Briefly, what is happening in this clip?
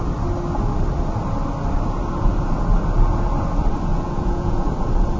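Dash cam recording of a car on the move.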